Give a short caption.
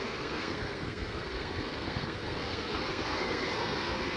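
Ocean surf breaking and washing over the shallows in a steady rush, with wind buffeting the microphone.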